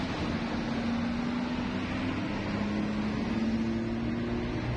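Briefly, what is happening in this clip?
Steady road-traffic noise as a large intercity bus drives past among motorbikes and cars.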